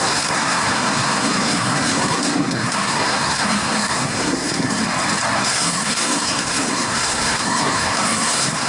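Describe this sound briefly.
Flail hedge cutter on the arm of a New Holland 8360 tractor chopping hedge branches: continuous crackling and snapping of wood over the steady running of the tractor's diesel engine.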